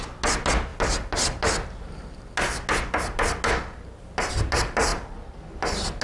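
Chalk writing on a blackboard: quick runs of short scratching strokes with brief pauses between letters.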